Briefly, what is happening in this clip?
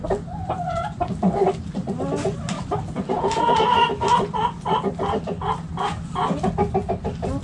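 A flock of backyard hens clucking in a chicken coop, with many short overlapping calls throughout.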